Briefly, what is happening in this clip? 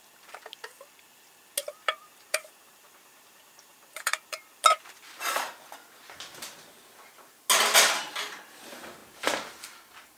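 Metal utensils clinking and scraping against a skillet and a metal muffin-top pan as cooked egg is lifted out and ground meat is spooned into the cups.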